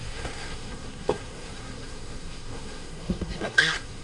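Cloth towel rustling and shuffling as a cockatiel is caught in it by hand, with a short rising cockatiel call near the end.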